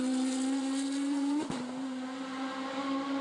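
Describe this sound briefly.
Racing car engines at high revs driving past close by, each holding a steady high note.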